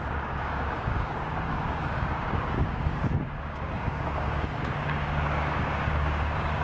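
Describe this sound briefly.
Road traffic on a busy multi-lane highway below: a steady wash of tyre and engine noise.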